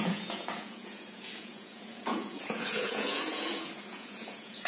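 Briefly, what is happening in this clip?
Plastic soda bottles knocking and clattering against plates and a tabletop as they are picked up and tipped by mouth, with no hands.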